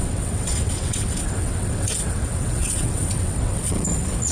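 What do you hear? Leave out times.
Steady high-pitched insect trilling.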